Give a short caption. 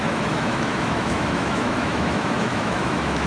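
Heavy rain falling steadily on grass-like leaves and bare wet soil, an even, unbroken wash of drops.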